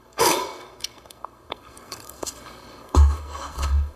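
One quick, sharp slurp of brewed coffee from a spoon, sucked in hard to spray it across the palate as in cupping. Faint small clicks follow, and a low thump comes a little after three seconds in.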